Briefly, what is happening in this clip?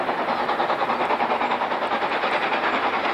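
Steam-hauled passenger train passing close by, the coaches rolling past with the clickety-clack of wheels over rail joints.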